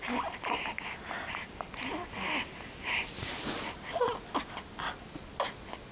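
Newborn baby's quiet coos and breathing noises, with one short pitched coo about three and a half seconds in and a few light clicks.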